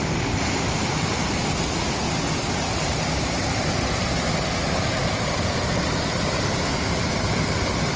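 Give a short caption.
Mountain stream and waterfalls rushing over rocks: a loud, steady rush of water.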